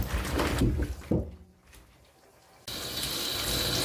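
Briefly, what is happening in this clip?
Parboiled blood-curd pieces sliding and splashing out of a frying pan into a stainless-steel sink, with a few knocks.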